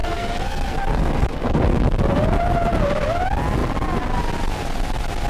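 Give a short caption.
Brushless motors of an FPV racing quadcopter (Emax RS2205-S 2600kv with DAL 5046 tri-blade props) whining over rough, buzzing noise, the pitch swooping up and down as the throttle changes through turns.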